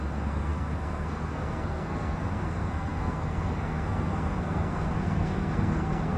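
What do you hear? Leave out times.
Freight train passing: a diesel locomotive's engine is heard approaching.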